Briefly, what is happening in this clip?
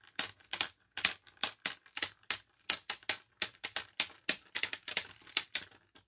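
Two 3D-printed plastic Beyblade spinning tops clashing again and again in a plastic stadium.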